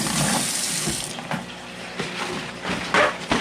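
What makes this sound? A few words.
faucet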